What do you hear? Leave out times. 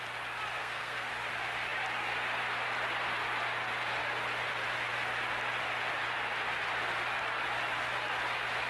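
Boxing arena crowd noise.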